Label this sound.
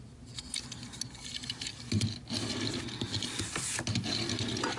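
toy car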